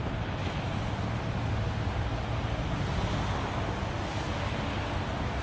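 Steady outdoor street ambience: an even rushing hiss with no distinct events.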